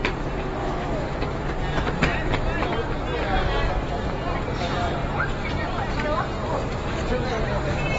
Guangqi Road, Shanghai - Walking through the night market
Walking in the street market, Binaural recording, Zoom H6+ Soundman OKM II